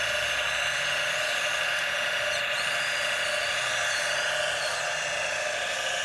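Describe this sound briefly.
Huina RC excavator's small electric motors whining steadily as the boom, arm and bucket work and the upper body swings.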